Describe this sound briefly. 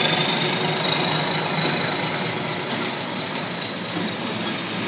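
Nilgiri Mountain Railway train moving slowly past, its engine running with a steady low rumble.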